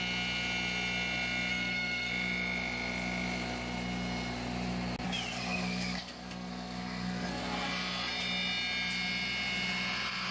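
Broom-handle making machine running: a steady mechanical whine from its electric motors and cutters over a pulsing hum. About four and a half seconds in there is a sharp knock and a short falling squeal, then the steady whine comes back.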